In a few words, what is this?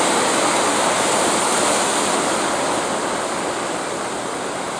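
ocean waves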